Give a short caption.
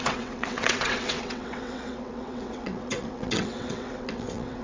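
Plastic bag crinkling and rustling in irregular crackles as raw beef ribs are handled and pulled out of it, over a steady low hum.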